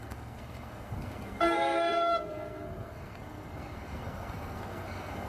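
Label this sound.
train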